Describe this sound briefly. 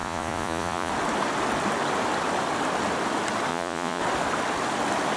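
River water rushing over and between rocks in shallow rapids, a steady rushing noise.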